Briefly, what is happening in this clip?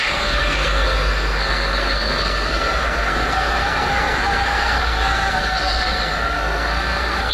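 Go-kart's engine running hard, its pitch rising and falling as it speeds up and slows through the corners.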